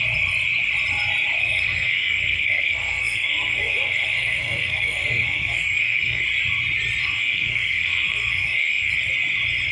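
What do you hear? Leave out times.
Steady high-pitched hiss with a low, regular pulsing underneath, the running noise of ice plant machinery.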